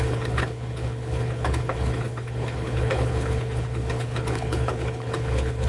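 Small screwdriver turning a screw into the plastic housing of a blood pressure monitor, making light, irregular clicks and ticks, over a steady low hum.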